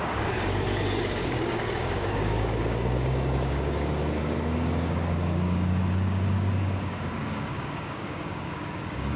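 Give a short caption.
John Deere self-propelled forage harvester chopping corn for silage, its engine and cutterhead running loud and steady with a thin steady whine, alongside a truck's engine. Engine pitch rises and falls several times.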